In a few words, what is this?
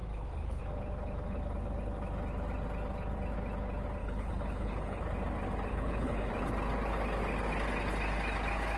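truck engine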